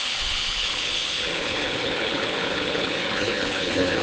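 Small cut-off grinder cutting into a steel bolt head: a steady high whine that sags a little as the disc bites, with harsh grinding that grows rougher later on. The bolt is being split because it is seized and only spins.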